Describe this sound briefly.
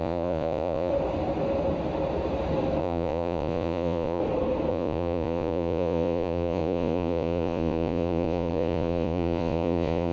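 Prague Metro train running through a tunnel, with a steady rumble of wheels on rail. Over it, the drive's whine falls slowly and evenly in pitch as the train slows.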